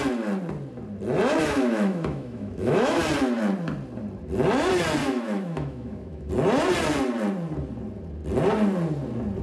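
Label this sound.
motorcycle exhaust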